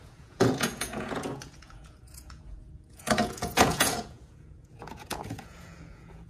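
Hand handling things on a hotel drinks tray: two bursts of clattering and rustling, then a lighter scraping rustle as a paper card is lifted off the tray.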